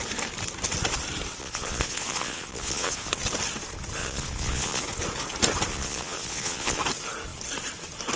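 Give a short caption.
Mountain bike descending a muddy, rooty trail, heard from a camera mounted on the bike: continuous tyre and bike noise with frequent knocks and rattles over the rough ground, and wind rumbling on the microphone.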